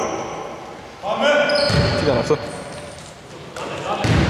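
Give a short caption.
A basketball bouncing on a hardwood gym floor, with players' voices calling out across the court, all echoing in a large sports hall.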